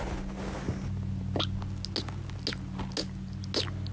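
A faint steady low hum with five short sharp clicks about half a second apart, starting about one and a half seconds in.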